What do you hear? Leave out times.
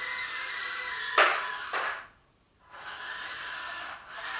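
Eachine Turbine QX70 micro quadcopter's brushed motors and propellers whining, the pitch wavering as the throttle changes.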